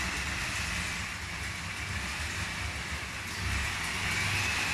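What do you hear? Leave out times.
Lego 12V train running on plastic track: a steady electric motor whine with a low rattle of wheels over the rails.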